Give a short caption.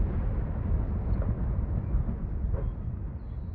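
The low rolling rumble and echo of a cannon shot carrying across the water, fading slowly, with a few faint cracks in it.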